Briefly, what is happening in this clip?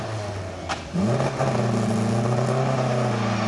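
Rally car engines running hard on a gravel stage, including an Opel Manta.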